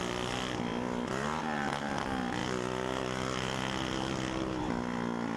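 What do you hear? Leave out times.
Two-stroke mobilete moped engine revving up and dropping back over and over under way.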